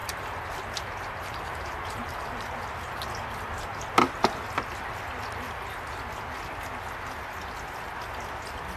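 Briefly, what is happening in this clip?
A steady hiss, broken by a few sharp clicks and knocks of a screwdriver and a brass hose-end fitting being worked by hand.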